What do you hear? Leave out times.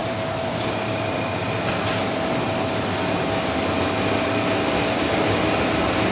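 MTR M-Train electric multiple unit heard from inside the carriage, gathering speed: a steady rumble of wheels and running gear that grows gradually louder.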